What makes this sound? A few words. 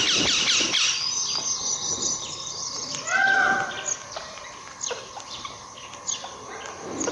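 parakeet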